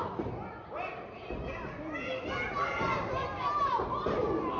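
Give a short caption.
A wrestler's body hitting the wrestling ring mat.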